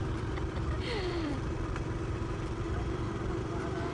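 Motorcycle engine running steadily while riding, with heavy wind rumble on the phone's microphone.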